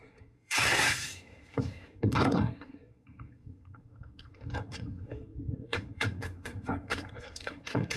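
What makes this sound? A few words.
screwdriver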